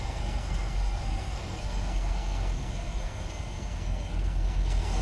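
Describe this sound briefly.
Semi truck's diesel engine running with a steady low rumble, heard from inside the cab as the truck rolls slowly along.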